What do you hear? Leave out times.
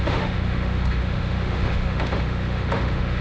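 Small garden tractor engine running while it powers a hydraulic three-point lift that is raising a load, with a few light clunks.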